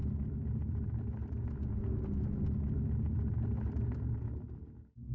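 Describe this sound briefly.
Low steady rumble of background ambience with no distinct event.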